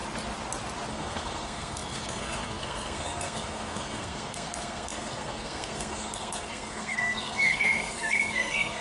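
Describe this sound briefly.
Birds chirping.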